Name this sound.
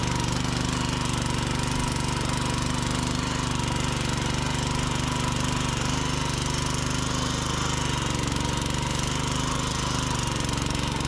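power tiller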